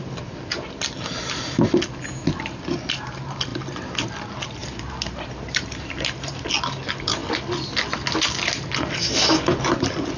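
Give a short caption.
Close-up eating of crispy pata, deep-fried pork leg: crisp skin crackling and crunching as it is bitten and chewed, with irregular sharp crackles and the wet sounds of chewing, while meat is torn from the bone by hand.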